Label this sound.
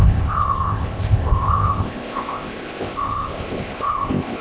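bird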